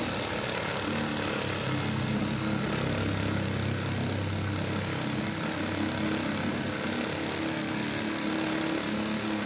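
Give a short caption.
Cordless battery reciprocating saw cutting through a wooden log.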